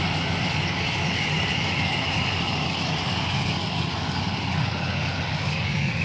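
Yanmar rice combine harvester's engine running steadily as it cuts, a constant low drone.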